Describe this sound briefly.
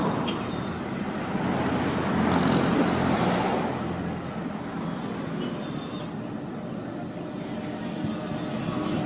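Road traffic passing close by: cars, vans and trucks go by one after another.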